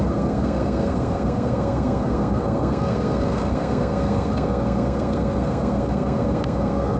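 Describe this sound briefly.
A steady mechanical hum: several constant tones over a low rumble and a faint hiss.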